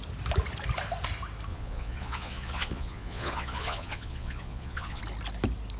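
Kayak being paddled over calm canal water: irregular small drips and light splashes of water off the paddle and around the hull, over a low steady rumble.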